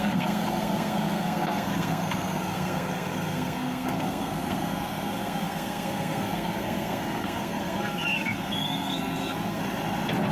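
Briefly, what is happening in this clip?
Escorts Digmax II backhoe loader's diesel engine running steadily under working load while the backhoe bucket digs soil, with scattered short knocks.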